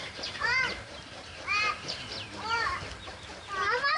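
Chicken clucking: short, similar calls about once a second, with louder, overlapping calls near the end.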